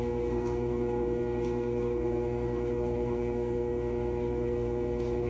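Electric pottery wheel running at a steady speed, its motor giving a constant, even hum.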